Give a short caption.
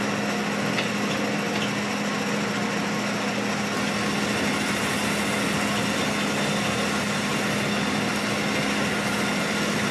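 Metal spinning lathe running, with a steady low motor hum and a continuous scraping as the lever-held spinning tool presses against the rotating sheet-metal dome.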